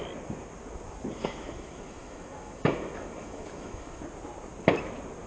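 Fireworks going off: four sharp bangs, one to two seconds apart, each trailing off briefly, over a steady low rumble.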